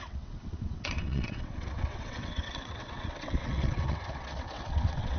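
Redcat Gen8 Scout RC crawler's Hobbywing AXE 2300kV brushless motor and gear drivetrain whirring at crawling speed as the truck climbs over rocks, with tyres scrabbling on the stone. Low uneven rumbling grows loudest near the end.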